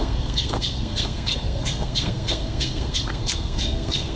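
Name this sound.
bird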